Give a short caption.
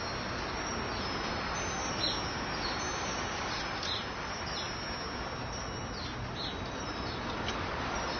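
Metal wind chimes ringing, many high tones struck at random, overlapping and fading, over a steady rushing background noise.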